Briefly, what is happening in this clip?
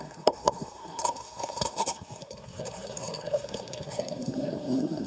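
Scuba regulator exhalations heard underwater.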